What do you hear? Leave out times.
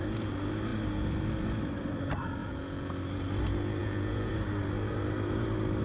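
Dirt bike engine running steadily under way, its pitch rising and falling with the throttle.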